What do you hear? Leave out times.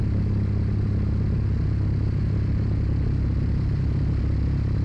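Zlin Z 42's six-cylinder Avia M 137 piston engine and propeller running steadily in flight, heard inside the cockpit as a loud, even, deep drone with rushing air noise over it.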